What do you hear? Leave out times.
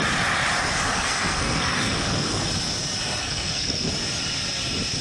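AMX A-11 jet's Rolls-Royce Spey turbofan running at ground idle: a steady loud rushing noise with a high whine.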